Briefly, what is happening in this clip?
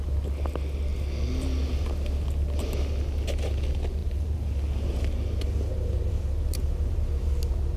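Wind buffeting the camera microphone outdoors, a steady low rumble.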